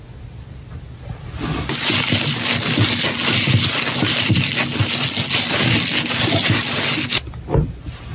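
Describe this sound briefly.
Thin disposable plastic glove crinkling as a gloved hand works rice in a bowl, in two long stretches, with a few sharp clicks in between.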